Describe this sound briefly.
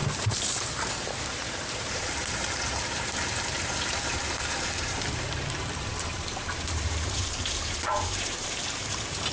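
Bone-in beef steaks sizzling on a grill grate, a steady hiss.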